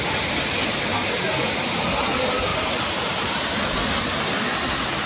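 Steady, even rush of a waterfall pouring into a rock pool.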